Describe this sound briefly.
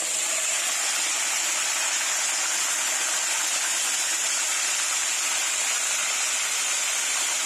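Whole tilapia frying in hot cooking oil in a pan: a steady, dense sizzle.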